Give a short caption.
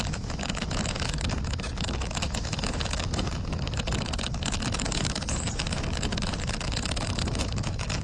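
Strong wind buffeting the microphone over the steady rush and spray of water off a Sunfish sailboat's hull as it planes at speed.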